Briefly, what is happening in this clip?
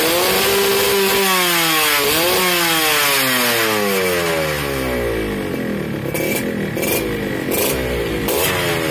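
Yamaha RX-King's single-cylinder two-stroke engine running through an aftermarket Thai-style racing exhaust, revved up and down in quick repeated blips.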